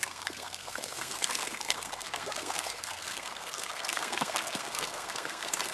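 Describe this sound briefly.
A dense crowd of fish splashing and slurping at the surface of a pond, mouths breaking the water: a continuous wet churning made of many small splashes and smacks.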